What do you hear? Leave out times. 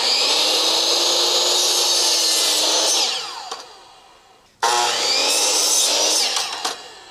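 Electric miter saw making four cuts through wooden boards. Each time the motor starts up abruptly, the pitch dips as the blade bites into the wood, and the blade spins down after the trigger is released.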